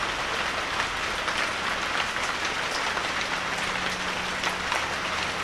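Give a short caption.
Continuous gentle rain: a faint, steady hiss with scattered drop ticks.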